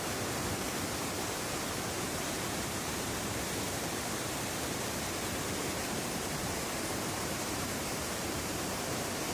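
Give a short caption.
Waterfall crashing into its plunge pool: a steady, even rush of falling water.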